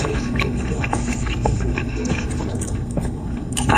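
A person chewing food close to the microphone, with soft wet smacking clicks, over a low steady hum. A short louder noise comes just before the end.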